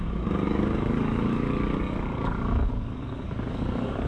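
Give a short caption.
Motorcycle engine running while riding, its revs rising and falling, over a steady low rumble.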